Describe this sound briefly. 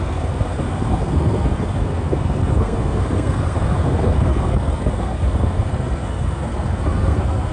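Ride on a motorcycle taxi: the motorbike's engine running under a steady, loud rush of road and wind noise, with a strong low rumble and no breaks.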